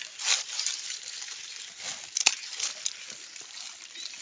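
Rustling and a few sharp clicks of hands handling the catch: a hand in a plastic bucket, then a nylon mesh bag being rustled. The loudest click comes about halfway through.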